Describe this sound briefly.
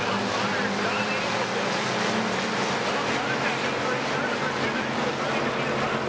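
A pack of hobby stock race cars running at speed around a dirt oval, their V8 engines making a loud, steady, overlapping drone, with voices over it.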